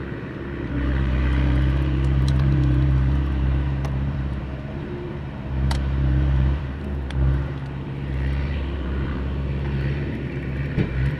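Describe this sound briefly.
A motor running steadily with a low droning hum that rises and falls in loudness at times, with a few light clicks.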